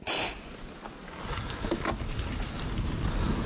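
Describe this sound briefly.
Santa Cruz mountain bike riding fast down a dirt trail: wind rushing over the microphone, tyres rolling over dirt and stone, and frequent sharp clicks and rattles from the bike over bumps.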